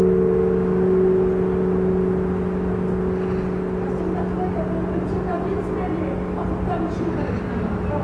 Church Kostel sc. Vojtecha, Prague - Church Bells at noon in Prague
Bells from the church at 12:00 on Sunday, recorded from the street.
Light wind sometimes.
Church Kostel sc. Vojtecha, Prague 1
Recorded by an ORTF setup Schoeps CCM4 x 2 on a Cinela Suspension + Windscreen
Sound Devices mixpre6 recorder
GPS: 50.078476 / 14.415440
Sound Ref: CZ-190303-002
Recorded during a residency at Agosto Foundation in March 2019